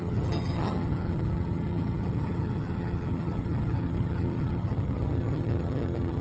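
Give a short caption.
Steady low hum of a running kitchen appliance motor at an unchanging pitch.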